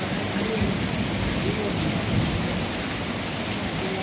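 Heavy rain falling steadily on concrete pavement: a dense, even hiss of drops.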